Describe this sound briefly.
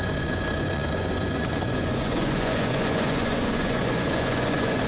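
Helicopter turbine and rotor running steadily on the ground, heard from inside the cabin, with a continuous high turbine whine over the rotor noise.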